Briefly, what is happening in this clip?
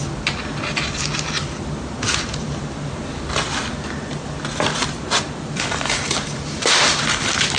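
Paper and packaging rustling, with small items knocking lightly as they are picked up and set down on a table.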